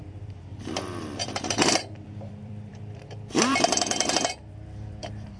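Pneumatic impact gun running bolts down on a disc mower's cutter bar in two short bursts of about a second each, each one winding up quickly and then rattling.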